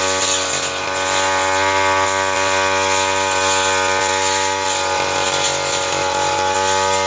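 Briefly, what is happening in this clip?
Stihl two-stroke backpack brush cutter running at high revs while cutting tall grass with a large metal blade. Its engine pitch dips and recovers several times.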